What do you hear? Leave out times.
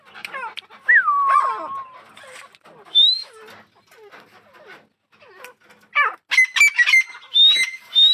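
Female grey francolin calling.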